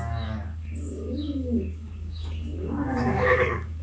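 Sheep bleating, once at the start and again about three seconds in, with repeated low cooing calls in between. A steady low hum runs underneath.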